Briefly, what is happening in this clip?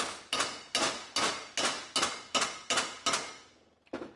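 A hammer rapidly striking a steel chisel against a brake rotor rusted onto its wheel hub (Toyota Land Cruiser 100 Series front), to work the two apart.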